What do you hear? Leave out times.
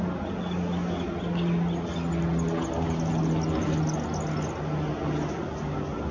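Steady low rumble.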